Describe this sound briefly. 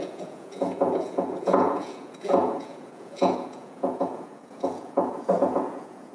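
Aluminium frame parts of a CNC 3018 mini milling machine kit knocking and clinking together as they are handled and fitted.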